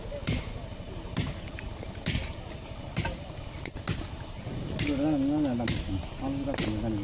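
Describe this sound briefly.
A hand-held blade chopping into a standing tree trunk near its base, felling the tree.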